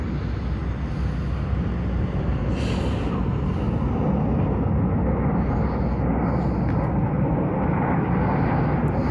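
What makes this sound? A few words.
jet aircraft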